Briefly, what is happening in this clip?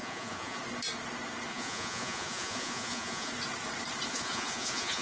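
Pork cartilage pieces coated in flour and potato starch deep-frying in a pot of oil at a slightly low temperature for a slow fry.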